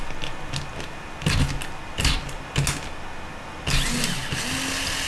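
A few knocks of a screwdriver bit against a metal motorcycle silencer's end cap. Then, about three and a half seconds in, a small cordless electric screwdriver starts whirring steadily as it backs out the dB killer's retaining screw.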